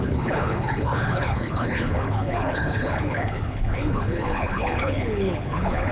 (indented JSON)
{
  "title": "Fangbang Road, Shanghai - walking in the street",
  "date": "2013-11-25 14:37:00",
  "description": "Line through a variety of shops, Traffic Sound, Walking inside the old neighborhoods, Binaural recording, Zoom H6+ Soundman OKM II",
  "latitude": "31.23",
  "longitude": "121.49",
  "altitude": "8",
  "timezone": "Asia/Shanghai"
}